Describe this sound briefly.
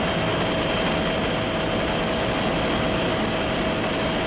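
Aircraft in flight.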